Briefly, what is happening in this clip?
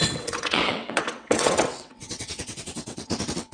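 Claw hammer striking a thick aluminum sheet to bend it around a round metal form: a few hard blows.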